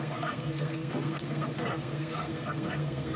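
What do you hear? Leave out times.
Minced garlic sizzling in hot oil in a nonstick frying pan, stirred and scraped with a spatula, with many small scattered crackles. It is being sautéed until it colours, over a steady low hum.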